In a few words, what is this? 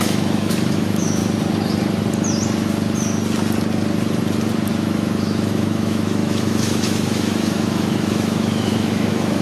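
bird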